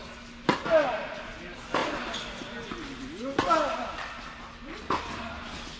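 Tennis ball struck by racquets during a rally, starting with a serve: four sharp hits about a second and a half apart.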